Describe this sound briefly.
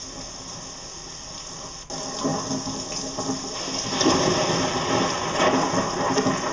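Thunderstorm.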